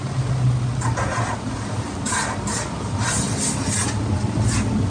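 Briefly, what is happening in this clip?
Pen scratching on sketchbook paper, faint.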